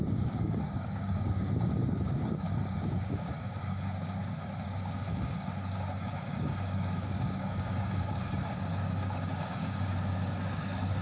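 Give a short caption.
Kubota rice combine harvester's diesel engine running steadily under load while the machine cuts and threshes standing rice, a constant mechanical drone that grows a little louder as it drives closer.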